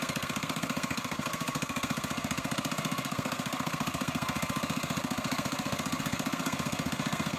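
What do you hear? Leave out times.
The 97cc Doodle Bug mini bike's small single-cylinder four-stroke engine idling steadily, with a rapid, even putter.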